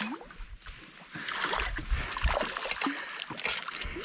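A hooked fish thrashing and splashing at the water's surface beside a canoe, with irregular splashing and water noise and a few dull low knocks about halfway through.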